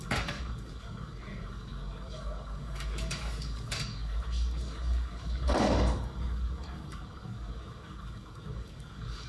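A plastic tub being handled: quiet knocks and rustles, the loudest a single sharp knock about five and a half seconds in, over a low steady hum.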